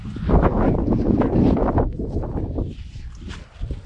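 Wind rumbling on the microphone with rustling footsteps through grass, loudest in the first half and dying down towards the end.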